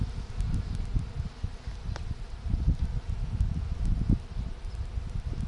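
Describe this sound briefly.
Wind buffeting the microphone in uneven low gusts, over a faint steady hum of honeybees swarming on the frames of an open hive.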